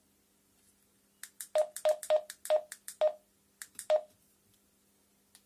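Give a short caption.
Keypad beeps of a TYT handheld two-way radio as a frequency is keyed in digit by digit: eight short beeps, each with a click of the key.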